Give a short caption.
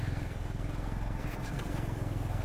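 Motorcycle engine running as the bike rides slowly over a rough gravel and stone track.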